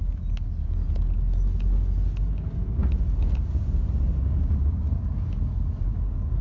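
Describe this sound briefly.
Car driving, heard from inside the cabin.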